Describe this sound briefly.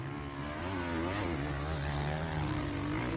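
Enduro dirt bike engines revving hard and unevenly under load as riders climb steep slopes, the pitch rising and falling with the throttle.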